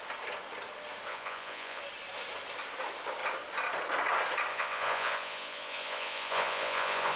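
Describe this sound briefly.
Hydraulic excavator with a demolition grab tearing down a brick building.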